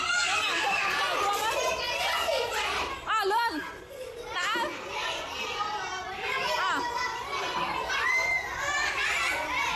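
A roomful of young children chattering and calling out all at once, with one loud, high, swooping call about three seconds in.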